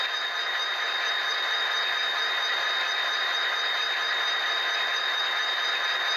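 Tsunami sound decoder in an HO-scale Athearn GP49 model locomotive playing the idle of an EMD diesel prime mover, a steady engine hum through the model's small onboard speaker. A thin high whine runs steadily over it.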